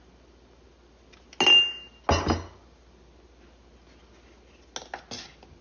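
Glass sugar dispenser with a metal cap clinking: two sharp clinks about two-thirds of a second apart, the first with a brief high ring, then a few light clicks near the end.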